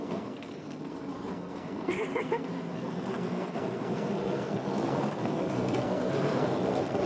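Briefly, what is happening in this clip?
Wheels of a hard-shell rolling suitcase running up a concrete ramp.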